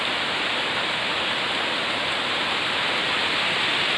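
Steady rain: an even, unbroken hiss with no rise or fall.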